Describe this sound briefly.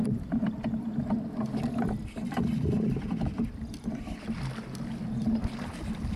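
Water lapping and slapping against a plastic kayak hull, with many small irregular knocks.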